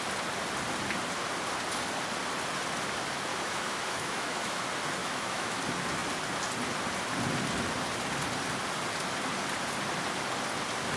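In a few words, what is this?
thunderstorm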